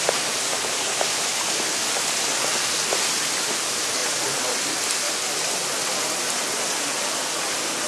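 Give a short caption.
Steady, even hiss of outdoor city street ambience.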